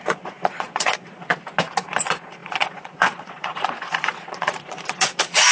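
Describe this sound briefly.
Hedge trimmer running in three bursts.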